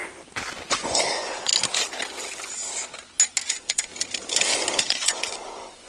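Rustling as cabbage plants are handled, with four sharp snapping clicks, two of them close together near the end.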